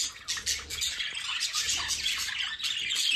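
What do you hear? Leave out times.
A flock of pet budgerigars chattering.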